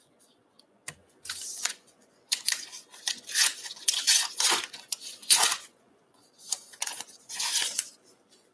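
A baseball card pack's wrapper being torn open and crinkled by hand, in a run of crackling bursts from about a second in until near the end.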